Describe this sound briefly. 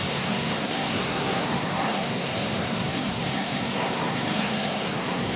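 Steady, even background hiss, like air-conditioning or room noise, with nothing standing out.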